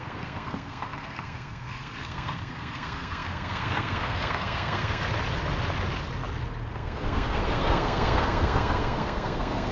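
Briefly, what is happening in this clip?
A vehicle moving on a rough gravel road.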